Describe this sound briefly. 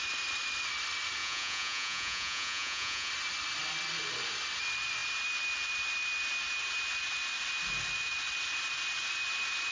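Cordless drill driving the right-angle reduction gearbox of a mechanical wheel dolly (positioning jack), closing its rollers.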